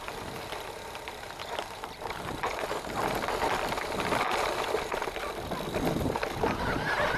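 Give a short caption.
Mountain bike rolling along a dirt singletrack: after a quiet start, a steady rustle of tyres and tall grass brushing against the bike, with scattered clicks.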